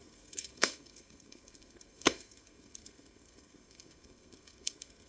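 Campfire crackling: faint scattered snaps, with two louder pops about a second and a half apart.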